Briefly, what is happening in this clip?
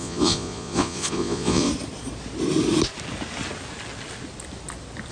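Ragdoll cat eating soft wet pâté from a ceramic bowl.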